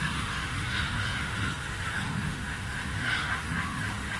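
Low rumble of a distant thunderstorm, with repeated animal calls over it and a louder, falling call about three seconds in.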